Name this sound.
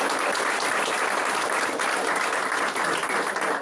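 applause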